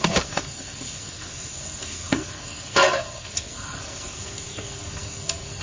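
Steady street traffic rumble, broken by a few sharp clinks and knocks of steel food containers and a serving ladle being handled. The loudest knock comes about three seconds in.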